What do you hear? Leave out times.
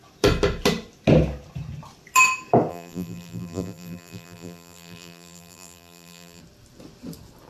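Metal spoon stirring a thick cornstarch-and-water mix in a glass bowl.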